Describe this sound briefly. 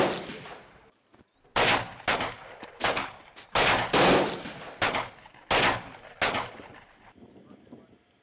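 A long volley of gunshots.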